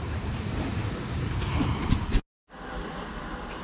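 Steady, low outdoor background noise with wind on the microphone. About two and a half seconds in it drops out to dead silence for a moment, then gives way to quieter room tone.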